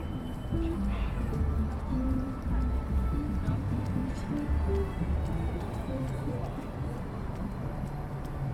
A stroll down State street in front of Macy's
IL, USA, 28 November 2013, 12:00